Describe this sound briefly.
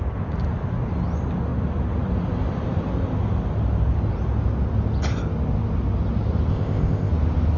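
Steady low background rumble.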